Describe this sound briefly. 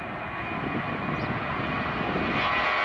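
Boeing 737-800 jet's CFM56-7B turbofan engines at takeoff thrust as the airliner lifts off and climbs past.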